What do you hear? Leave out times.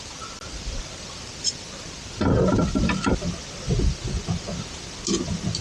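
Small kitchen-prep noises: a knife cutting and scraping a long green pepper over a bowl, heard as scattered faint clicks and scrapes.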